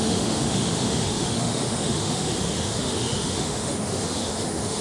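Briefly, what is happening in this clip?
Floodwater rushing through an open reservoir sluice gate: a steady rushing noise that slowly grows fainter.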